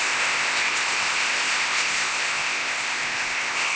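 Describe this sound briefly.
Heavy rain pouring steadily onto streets and pavement.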